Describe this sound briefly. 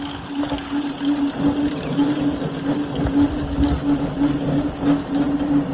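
Battery-powered athletic-field line-marking robot running as it sprays a paint line: a steady, slightly pulsing hum from its drive and paint pump over a noisy background.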